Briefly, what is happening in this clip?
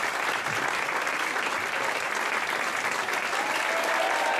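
Audience applauding.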